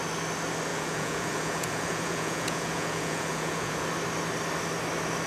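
1960s Westinghouse Custom Mobilaire 5000 window air conditioner running: a steady low hum from its compressor over the even rush of its fan.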